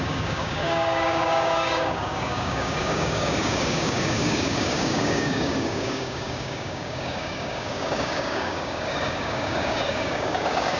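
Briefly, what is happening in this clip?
BNSF intermodal freight train led by GE C44-9W diesel locomotives.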